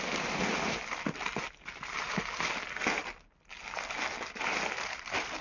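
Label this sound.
plastic bag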